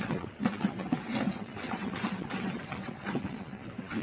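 Toys clattering and scraping inside a cardboard box as small children rummage through it: irregular knocks and clicks, several a second, over a low rumble.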